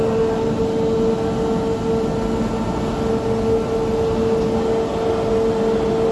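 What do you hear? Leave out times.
Ocean Express two-car funicular train pulling into its station, heard as a steady mechanical hum with one constant high-pitched tone over a broad rumble.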